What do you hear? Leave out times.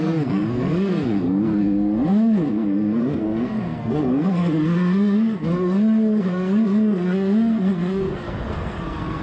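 A 125-class motocross bike's engine under race load, heard up close: it revs up and drops back again and again as the rider accelerates, shifts and rolls off for the track's jumps and turns.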